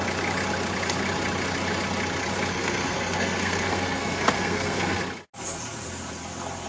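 A steady low hum and rumble, like an engine idling, that cuts off abruptly about five and a half seconds in; a quieter background follows.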